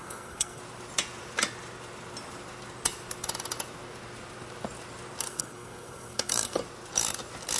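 Ratchet wrench with a 3/4-inch socket being fitted onto a steel bolt and worked to loosen it: faint, scattered metal clicks and clinks, with short runs of quick ratchet pawl clicks about midway and near the end.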